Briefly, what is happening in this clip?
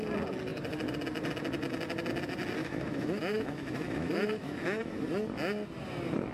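Dirt bike engines running at idle with quick throttle blips: a steady engine note.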